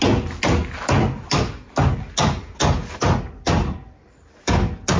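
Footsteps on hollow wooden floorboards, a quick regular tread of about two and a half steps a second, then a pause of about a second and two more steps near the end.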